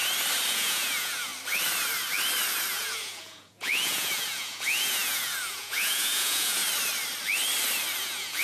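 Corded electric drill boring into a wooden board, its motor whine rising and falling in pitch over and over as the bit bites. It stops briefly about three and a half seconds in, then starts again.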